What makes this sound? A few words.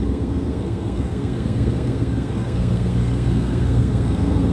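engine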